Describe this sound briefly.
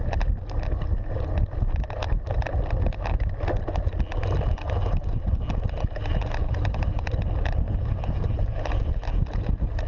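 Mountain bike riding fast down a dirt and gravel trail, heard from a handlebar-mounted camera: tyres rolling and crunching with a steady low rumble, and the bike rattling and clattering over bumps.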